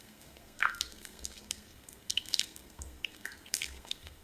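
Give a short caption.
Lemons being washed by hand in a glass bowl of water.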